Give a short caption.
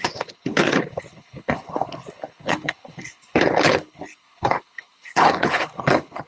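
Cardboard trading-card box being handled and opened on a table: irregular scraping, rustling and thumps in separate bursts.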